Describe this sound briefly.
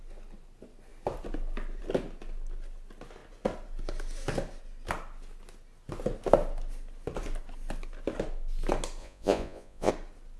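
Cardboard trading-card hobby boxes being picked up, slid and set down on a table one after another: a string of light knocks and handling noises.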